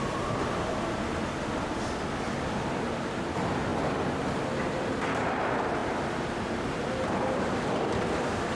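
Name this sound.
indoor ambience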